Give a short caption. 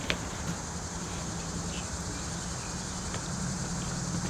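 Outdoor ambience: a steady high insect drone, like crickets, over a low steady hum.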